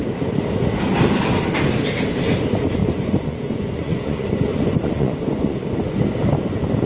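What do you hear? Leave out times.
Passenger train running along the line, heard from inside a coach at the window: a steady rumble and rattle, with the wheels clicking over the rail joints.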